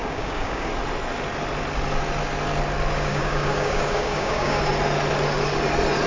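Tractor engine running steadily as it pulls a precision seeder, a constant hum with a low steady tone that comes in about a second in.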